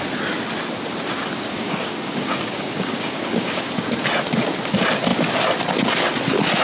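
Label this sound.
horse hooves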